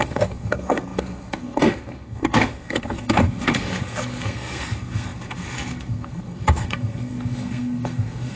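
Plastic interior trim around a truck's kick panel and door sill being pulled loose and handled: a run of sharp clicks and knocks, the two loudest about two and two and a half seconds in, with a few more after.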